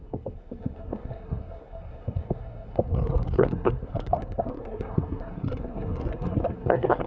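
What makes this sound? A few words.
boat motor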